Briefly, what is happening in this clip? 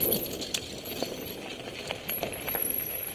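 Mountain bike ridden down a dirt trail: steady tyre noise on dirt and fallen leaves, with chain and frame rattling over bumps.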